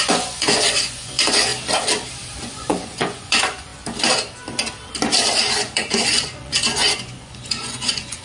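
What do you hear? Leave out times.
Perforated steel spatula stirring and scraping thick masala paste around an aluminium pot, with repeated irregular clinks and scrapes against the pot and a soft sizzle of the spices frying in oil.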